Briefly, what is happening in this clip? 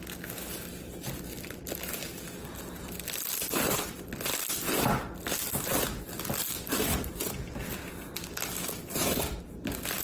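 Pink slime being stretched, folded and squished by hand, giving runs of small crackles and pops.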